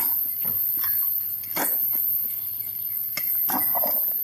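Metal-bladed hand digger chopping into firm soil, about four sharp strikes over a few seconds with scraping of dirt between them.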